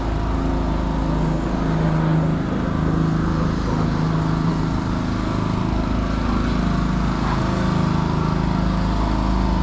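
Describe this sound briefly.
Urban street traffic: a steady engine drone with the low rumble of passing vehicles.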